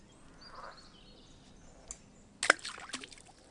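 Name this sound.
outdoor ambience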